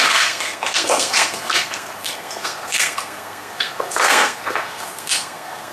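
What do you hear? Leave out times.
Soft plastic baby-wipes packet crinkling and crackling in irregular bursts as a young monkey grabs and pulls at it.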